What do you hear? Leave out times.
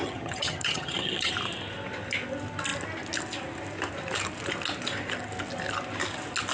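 A person chewing a mouthful of rice and curry eaten by hand, close to the microphone, with frequent irregular sharp lip-smacking clicks.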